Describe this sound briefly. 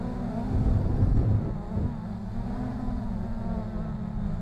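Brushless motors and propellers of a Force 1 F100 Ghost (MJX Bugs 3) quadcopter in flight, their hum rising and falling in pitch as the throttle changes, with gusty wind noise underneath.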